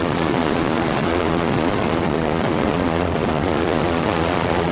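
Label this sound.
wind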